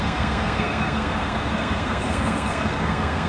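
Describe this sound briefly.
Steady rumble of a train running out of sight, with a constant low hum, slowly fading over the stretch; a few faint clicks come through it.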